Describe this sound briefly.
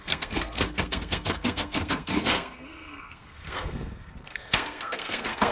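A stiff plastic sheet covering a chimney top crackling and clicking as it is lifted and bent back by hand.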